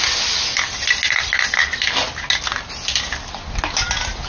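Aerosol can of black spray paint hissing for a second or two, followed by a quick run of sharp metallic clicks and rattles, then scattered handling noises as the cardboard model is turned over.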